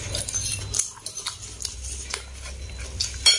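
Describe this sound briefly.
Metal fork clicking and scraping against a ceramic bowl while picking up fried noodles, in scattered taps.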